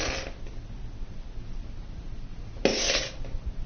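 A metal spoon scraping flour from a mixing bowl twice, each scrape about half a second long, the second near the end.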